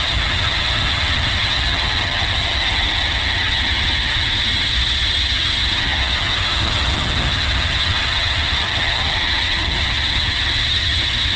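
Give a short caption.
Steady in-flight noise in a glider cockpit on aerotow: a rush of airflow with a hissing whine, over a deep rumble of wind buffeting the microphone.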